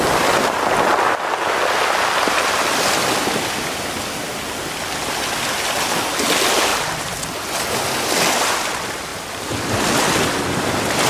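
Small waves washing up over a pebble and rock shoreline and draining back, surging every couple of seconds.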